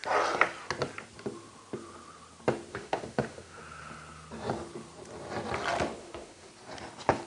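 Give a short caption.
Hard plastic parts clicking, knocking and scraping by hand as a forward-facing sonar transducer is fitted onto its bracket on a PVC pole mount: scattered irregular clicks and taps, with short scrapes between them.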